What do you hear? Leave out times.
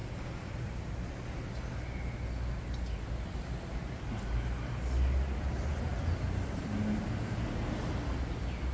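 Outdoor city ambience: a steady low rumble of nearby road traffic, with faint voices of passers-by.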